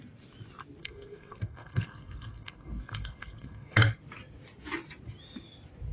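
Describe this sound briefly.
Wire whisk stirring egg and sugar into flour in a bowl.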